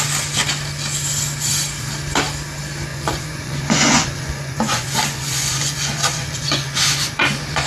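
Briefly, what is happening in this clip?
Hands and utensils working bread dough.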